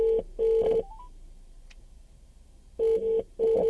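British phone ringing tone of an outgoing call, playing through the car's stereo speakers via the Bluetooth FM transmitter: two double rings, each two short steady tones with a gap of about two seconds between the pairs, while the call waits to be answered.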